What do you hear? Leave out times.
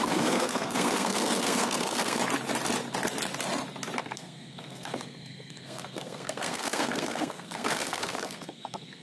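Shiny plastic snack packets crinkling and rustling in the hands as they are picked up and turned over, in irregular bursts.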